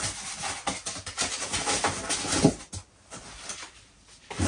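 Rustling and scraping of a small cardboard box being handled and its flaps folded, with small knocks, stopping about three seconds in.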